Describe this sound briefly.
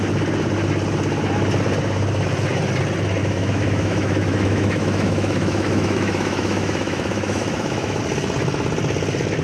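Engine of a portable concrete mixer running steadily, a constant loud hum.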